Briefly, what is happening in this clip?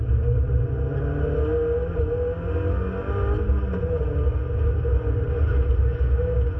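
Renault Clio Sport 2.0 182's 2.0-litre four-cylinder engine heard from inside the cabin at racing pace, its pitch rising and falling again and again as it is driven hard through the circuit.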